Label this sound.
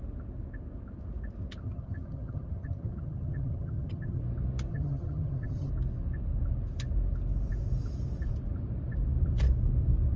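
car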